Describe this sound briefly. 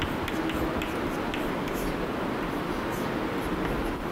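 Chalk tapping and scratching on a chalkboard as an equation is written: faint, irregular taps over a low hiss.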